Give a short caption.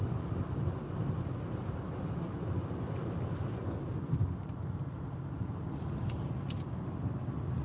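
Car interior noise at highway speed: a steady low rumble of tyres, engine and wind.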